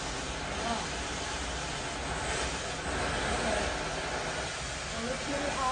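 Straight-barrel oxy-fuel cutting torch on a motorized track carriage, its cutting jet hissing steadily as it burns through steel plate.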